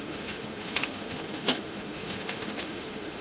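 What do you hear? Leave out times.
Rustling and light clicks of things being handled.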